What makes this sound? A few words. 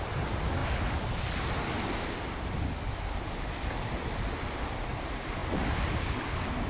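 ocean waves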